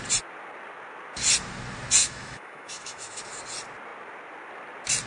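Pencil scratching across drawing paper in quick sketching strokes. The strokes come in about four short bursts with pauses between them.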